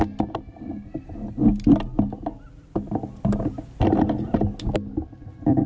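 Irregular clicks, knocks and rustling of handling noise throughout, busiest about one and a half and four seconds in.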